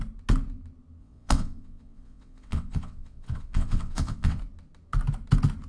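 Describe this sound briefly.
Typing on a computer keyboard.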